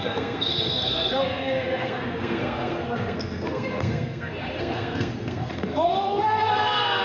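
Indoor volleyball rally in an echoing gymnasium: a volleyball is struck with sharp smacks, about three and a half and five and a half seconds in, and players' voices call out, loudest near the end.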